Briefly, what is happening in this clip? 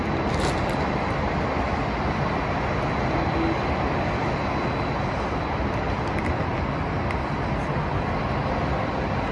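Steady outdoor city ambience: a continuous rumble of road traffic with no distinct events.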